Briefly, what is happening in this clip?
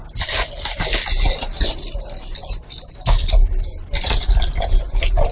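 Thin plastic postal mailer being pulled open and handled: irregular crinkling and tearing of the plastic.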